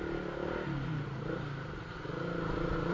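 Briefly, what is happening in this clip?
Motor scooter engine running at low speed.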